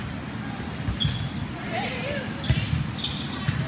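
Volleyballs being played in a gym: several separate sharp thuds about a second apart as balls are struck and hit the court floor.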